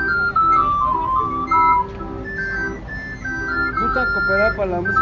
de Mayo, Centro histórico de Puebla, Puebla, Pue., Mexique - Puebla - Orgue de Barbarie
Puebla (Mexique)
Le joueur d'orgue de Barbarie